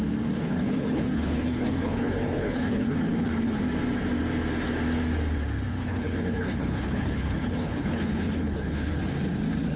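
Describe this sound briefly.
Can-Am Outlander 650's V-twin engine running under way on a dirt trail. Its note rises and falls as the throttle changes, over a steady low hum.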